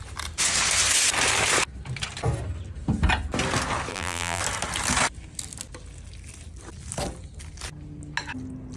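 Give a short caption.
A string of short cooking handling noises: knocks, scrapes and bursts of rustling, including a disposable aluminium foil tray crinkling as it is set on a grill grate. Later, wet sounds of the roasted leg of lamb being handled in the juices in its tray.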